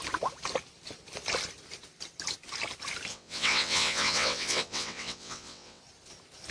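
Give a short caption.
Hands splashing and sloshing through shallow muddy water while groping for fish by hand, in irregular bursts with quieter gaps between them.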